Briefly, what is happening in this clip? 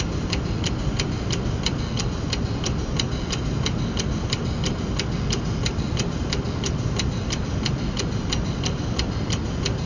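Brass mechanical clock movement ticking at its escapement: a quick, even run of sharp ticks that holds steady throughout.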